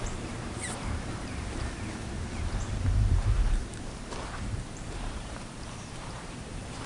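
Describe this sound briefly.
Outdoor ambience.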